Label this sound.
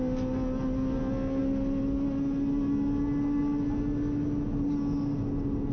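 rally car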